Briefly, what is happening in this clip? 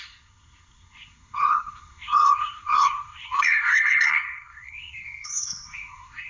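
White-rumped shama (murai batu) singing loudly in short, varied phrases of whistles, trills and chirps with brief pauses between them.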